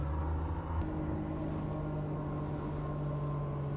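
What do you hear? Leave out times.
Two-stroke outboard motor pushing a small boat, with wind and water rush.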